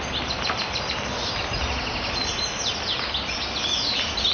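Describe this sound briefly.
Small birds chirping and twittering, many short quick calls overlapping, over faint outdoor background noise.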